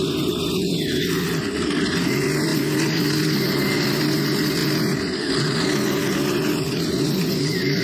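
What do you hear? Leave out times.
Stihl FS90R string trimmer's four-stroke 4-MIX engine running steadily under load while its nylon line cuts grass, the engine note dipping slightly now and then.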